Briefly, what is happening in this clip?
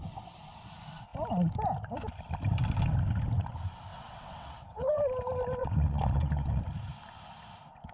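Scuba diver breathing through a regulator underwater: a short hiss with each inhale.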